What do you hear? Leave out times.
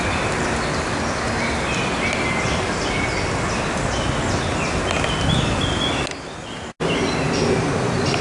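Woodland ambience: a steady background hiss with short bird chirps now and then.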